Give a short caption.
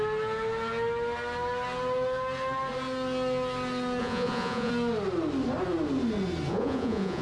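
2020 Yamaha R6's inline-four on a motorcycle dyno, breathing through a shortened stock muffler with its packing removed and a cat-delete pipe, making its baseline full-throttle pull.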